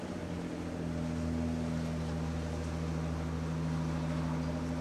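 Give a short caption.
Low, steady drone of a ship's diesel engines carried over the water.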